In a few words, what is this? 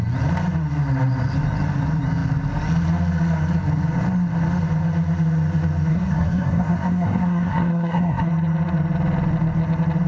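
drone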